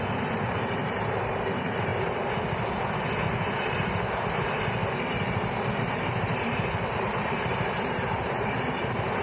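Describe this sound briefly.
Passenger train's LHB coaches rolling past close by on the adjacent track: a steady, loud rumble of wheels on rail.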